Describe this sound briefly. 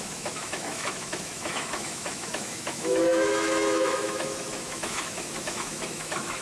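Steam traction engine running, its exhaust chuffing in a steady beat over a constant steam hiss.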